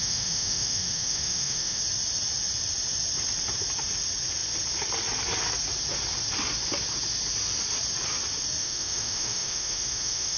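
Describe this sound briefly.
Steady high-pitched droning hiss of insects, unbroken throughout.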